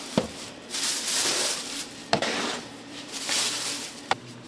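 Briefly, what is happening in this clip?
Bursts of rustling and scraping from hands and utensils at work, with a few sharp clicks, over a low steady hum.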